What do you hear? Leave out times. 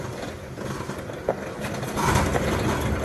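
A Jeep Wrangler driving on a gravel road.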